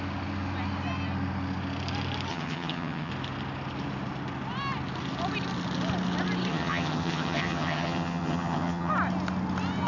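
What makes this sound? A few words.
whistle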